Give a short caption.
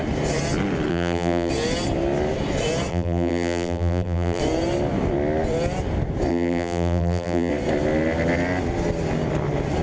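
Dirt bike engine close to the microphone, revving up and down again and again as it is ridden, with other dirt bikes and ATVs running nearby.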